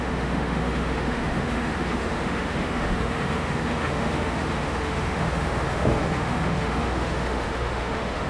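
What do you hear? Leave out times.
Steady splashing hiss of fountain water jets arcing into a river and spattering on its surface, with a low steady hum underneath.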